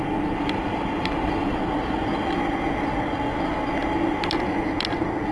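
Steady drone of a car driving, heard from inside the cabin, with a few short sharp clicks or knocks about four and a half seconds in.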